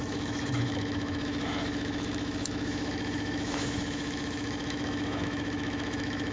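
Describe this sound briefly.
A boat's outboard motor running steadily at low trolling speed, an even hum with a constant pitch.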